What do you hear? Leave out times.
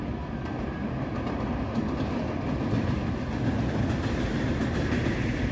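R188 subway train running past on the elevated steel structure of the IRT Flushing Line.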